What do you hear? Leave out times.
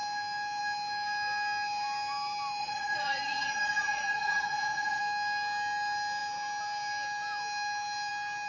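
A steady warning tone held on one unchanging pitch, like a siren or horn sounding continuously, with people's voices underneath.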